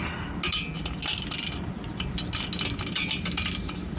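Irregular metal clinks and clicks of steel bolts, nuts and wrenches being handled against a steel trailer dolly frame as bolts are taken back off.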